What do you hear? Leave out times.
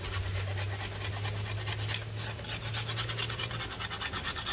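Blade scraping the thin outer bark off a freshly cut Ceylon cinnamon branch.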